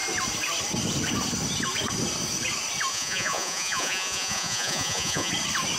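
Dawn chorus in Bornean rainforest: many birds giving short, quick whistled notes, some sliding down in pitch, over a steady high insect drone.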